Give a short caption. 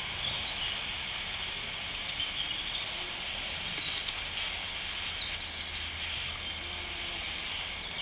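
Outdoor ambience: repeated high-pitched chirps and short trills over a steady hiss.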